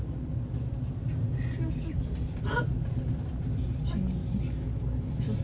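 High-speed passenger elevator of the Ostankino TV tower on its ride: a steady low rumble and hum from the moving car.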